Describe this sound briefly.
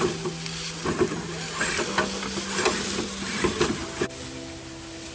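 Electric motor and gears of an RC rock-crawler truck whining in stops and starts, the pitch stepping up and down with the throttle as it climbs over rocks. Scattered crunches of dry leaves and knocks of the tyres on stone are mixed in.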